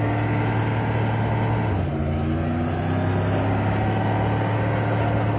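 White Dodge Ram pickup's engine held at high revs during a burnout. About one and a half seconds in, the revs drop briefly, then climb back and hold steady.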